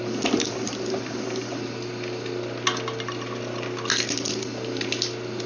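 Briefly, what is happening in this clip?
Small twin-shaft shredder running with a steady electric-motor hum while its cutter blades chew through 3D-printed plastic supports and failed prints, with irregular sharp cracks and clatters as pieces snap.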